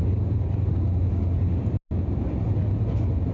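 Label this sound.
train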